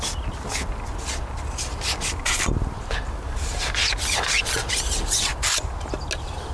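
Irregular rustling and light clicks of handling, with one sharper knock about two and a half seconds in, over a low steady wind rumble on the microphone.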